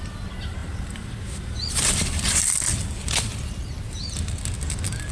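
Wind rumbling on the microphone, with a brief rustle about two seconds in and a single sharp click just after.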